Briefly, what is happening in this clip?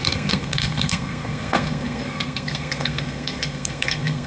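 A degu gnawing and chewing a small crunchy treat held in fingers.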